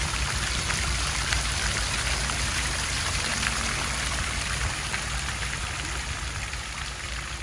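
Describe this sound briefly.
Fountain jet falling back into a round pool.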